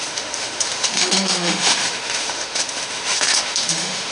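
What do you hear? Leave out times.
Plastic courier mailer being torn open by hand, crinkling and rustling with sharp crackles.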